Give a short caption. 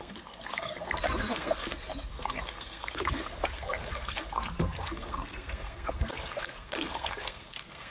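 Canoe paddling on calm water: paddle strokes dipping and trickling in the river, with scattered clicks and knocks against the Kevlar hull.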